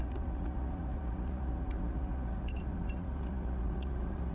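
Tractor diesel engine running steadily, with scattered light clicks and ticks over it.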